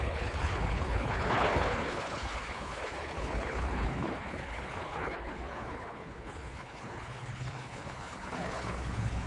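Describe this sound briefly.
Airliner taking off.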